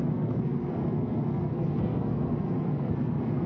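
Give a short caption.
Steady drone of a jet airliner's cabin noise in cruise: engine and airflow noise heard from inside the cabin, loud and unchanging.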